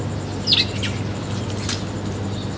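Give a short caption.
House sparrows chirping in many short high notes, with bursts of wing flapping now and then as birds flutter to and from a feeding dish.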